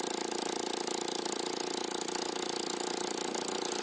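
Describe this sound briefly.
Two-stroke engine of a 1985 Rajdoot motorcycle running steadily while being ridden along the road.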